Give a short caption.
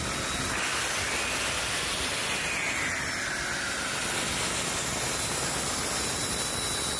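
2009 Cummins ISB 6.7 L turbo-diesel inline-six running on a test run, a steady engine sound with a whine and hiss.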